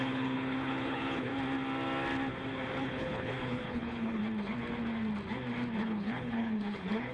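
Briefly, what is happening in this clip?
Renault Clio 3 rally car's engine at full throttle, heard inside the cabin.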